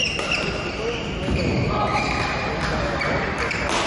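Badminton rally: sharp cracks of rackets striking a shuttlecock, the loudest just before the end, with short high squeaks of shoes on the court floor and voices, echoing in a large hall.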